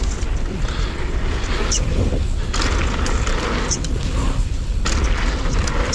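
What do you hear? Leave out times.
Wind rushing over the on-bike camera's microphone as a Rocky Mountain Maiden downhill mountain bike rides fast down a dirt trail, with tyre noise on the dirt and chain and frame clatter from the bumps.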